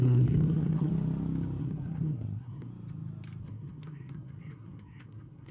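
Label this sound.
engine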